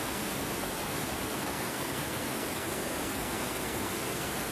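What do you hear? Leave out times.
Great Falls of Tinkers Creek, a wide waterfall pouring over a rock ledge into rapids: a steady, even rush of falling water.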